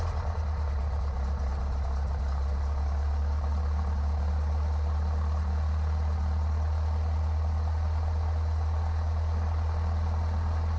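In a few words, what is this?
aircraft engine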